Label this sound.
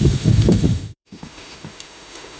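fire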